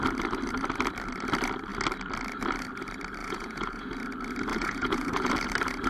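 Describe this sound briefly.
Mountain bike being ridden along a trail: steady tyre and wind noise with frequent rattles and knocks over rough ground.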